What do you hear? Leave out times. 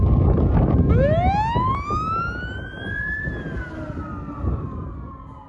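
Fire truck sirens wailing.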